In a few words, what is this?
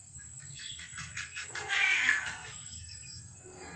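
cat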